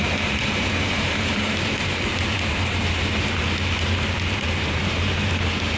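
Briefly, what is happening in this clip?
N scale model passenger train, pulled by a pair of SD24 diesel models, rolling past on the track.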